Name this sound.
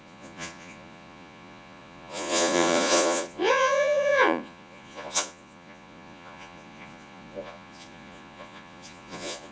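noodle slurping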